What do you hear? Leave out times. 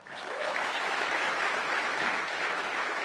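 Audience applauding.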